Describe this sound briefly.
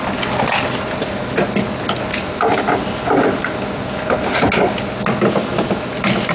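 Irregular footsteps and small clicks and knocks as a person walks beside a car and opens its fuel filler flap.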